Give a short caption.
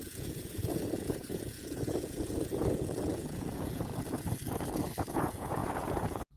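Wind buffeting the microphone, with a faint, steady high whine under it from the small geared motor of a solar-powered toy robot running in sunlight.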